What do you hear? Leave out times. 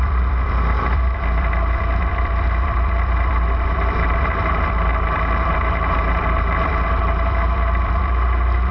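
250 cc sport motorcycle running at steady cruising speed, its engine note drifting slightly up and down, under a heavy low rumble of wind on the fairing-mounted camera.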